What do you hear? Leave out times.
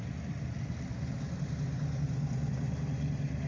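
Classic cars rolling slowly past one after another, their engines giving a steady low rumble at low speed.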